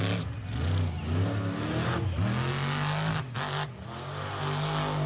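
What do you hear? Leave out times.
Monster truck engine revving loudly in repeated throttle blasts, its pitch climbing and dropping again and again as the truck wheelies onto crushed cars and drives around the dirt arena.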